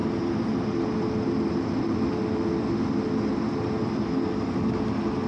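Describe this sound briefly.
Cabin noise of an Airbus A220-300 taxiing, heard from a seat over the wing: a steady rush of air with a low, even hum from its Pratt & Whitney PW1500G geared turbofans at taxi power.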